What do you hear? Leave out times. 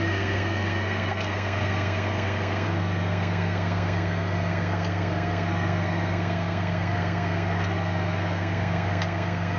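Military diesel vehicle engine idling steadily.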